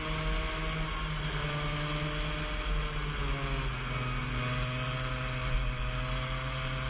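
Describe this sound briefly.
Go-kart engine running under load.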